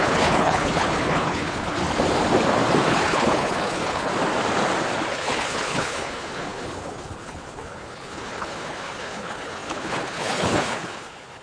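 Ocean surf washing in waves, swelling a few times and then fading out near the end.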